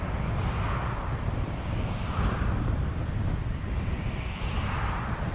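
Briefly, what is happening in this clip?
A car driving on a road: steady low rumble of tyres and engine, with a hiss that swells and fades a few times.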